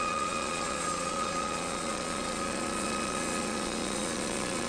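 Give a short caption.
Norwood LumberPro HD36 portable band sawmill.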